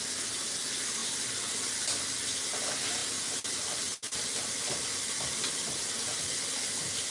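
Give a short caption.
Steady sizzling from a pot of rice cooking with oil on a gas stove, with scattered clicks and knocks of kitchen items being handled.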